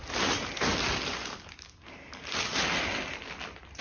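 Plastic wrapping sheet on a new mattress rustling and crinkling in two bursts as it is pressed and moved.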